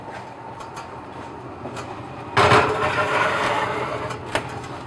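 Wall oven door pulled open with a sudden clunk, then the metal oven rack rattling as an earthenware baking pan is slid onto it, followed by a few light knocks.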